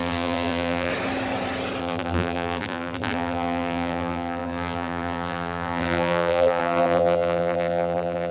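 Engine running steadily, then revving up about six seconds in and holding at a higher steady speed. A short knock about two seconds in.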